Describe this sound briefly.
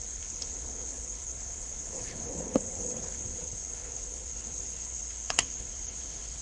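Steady high-pitched chorus of insects.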